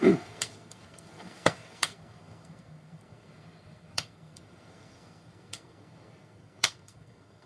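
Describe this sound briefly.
A freshly lit tiny steel wood stove.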